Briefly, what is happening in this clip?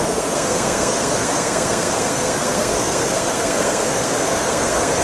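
Steady, even rushing noise of an outdoor wooded place, with no distinct events.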